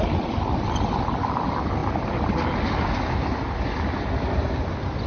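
Steady low outdoor rumble, with no distinct events.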